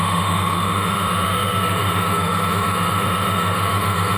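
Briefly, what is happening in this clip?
DJI Phantom 1 quadcopter's electric motors and propellers running steadily in a hover, a loud whine of several steady tones heard from the GoPro mounted on the drone itself.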